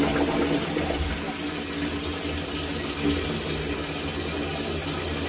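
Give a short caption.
Toilet cistern filling through its ball valve: a steady rush of water that starts suddenly.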